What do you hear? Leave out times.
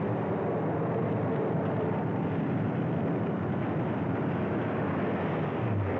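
Warplane engines droning in a dense, steady roar, their pitch sliding up and down several times as planes pass over.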